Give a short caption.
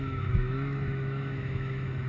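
Snowmobile engine running at a steady cruise, its pitch rising and falling a few times with the throttle.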